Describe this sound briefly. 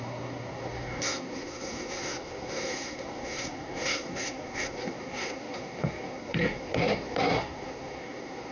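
Mallet striking a metal leather stamping tool into leather laid on a stone slab, tooling a border pattern.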